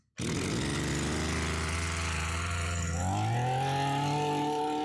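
Maruyama BIG M BK21 21cc brush cutter engine starting on a pull-start about half a second in, running at low speed, then revved up by the throttle about three seconds in and held at a higher, steady speed.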